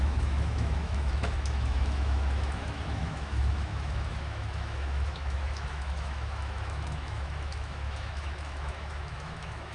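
Rain falling: a steady hiss with many small, scattered drop ticks, over a constant low rumble.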